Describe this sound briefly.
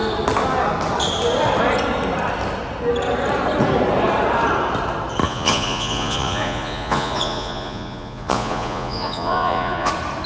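Badminton racket strikes on a shuttlecock: sharp pops repeated at irregular intervals, over a steady babble of voices in a large, echoing sports hall.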